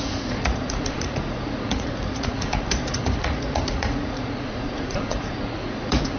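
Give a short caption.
Typing on a computer keyboard: irregular key clicks with short pauses between runs.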